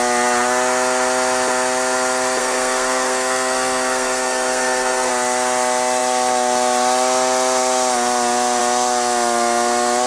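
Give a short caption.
Allis-Chalmers 410 garden tractor engine running steadily under load while driving a rear-mounted rototiller through soil. Its pitch sags slightly a few times as the load changes.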